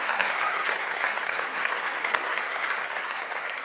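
Audience applauding, a dense patter of many hands clapping that slowly begins to fade near the end.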